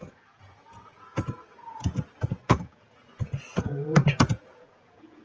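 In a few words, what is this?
computer keyboard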